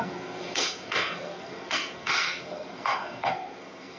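Paratha dough being stretched by flinging it and slapping it down on a steel worktop: six sharp slaps in three pairs, the pairs about a second apart.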